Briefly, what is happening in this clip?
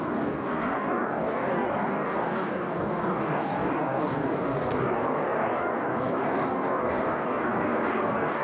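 Jet noise from the Red Arrows' formation of BAE Hawk T1 trainers, each powered by a single Adour turbofan, as they pull up into a vertical climb.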